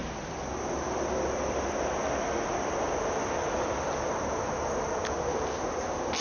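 Insects buzzing in high, steady tones that fade in and out, over a steady outdoor background hiss. A sharp click about five seconds in and a few light knocks near the end.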